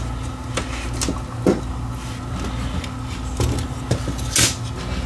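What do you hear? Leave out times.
Scattered small clicks and taps of tools and plastic camcorder housing parts being handled during disassembly.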